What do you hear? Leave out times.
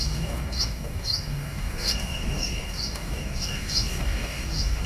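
A small bird chirping over and over.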